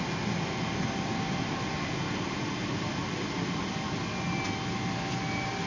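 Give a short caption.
Steady cabin noise inside a Boeing 777-300 on the ground with its engines running: a low, even rumble with a faint steady hum over it.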